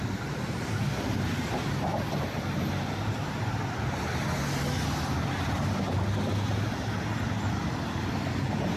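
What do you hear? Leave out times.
City road traffic at a busy intersection: cars and other vehicles driving past, a steady wash of engine and tyre noise.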